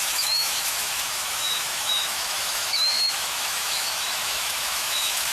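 Nature ambience: a steady rushing hiss with a few short, high bird chirps, the clearest about half a second and two and a half seconds in.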